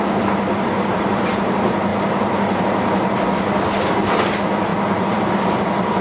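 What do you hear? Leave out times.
Dennis Arrow double-decker bus with a ZF automatic gearbox, heard from inside the saloon while under way: the engine and driveline run steadily with a thin whine that creeps slowly up in pitch. Occasional rattles and bumps come from the body.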